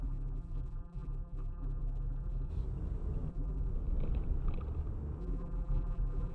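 Steady low rumble of a car driving on a paved road, tyre and engine noise heard from inside the cabin. A few faint rattles come about halfway through.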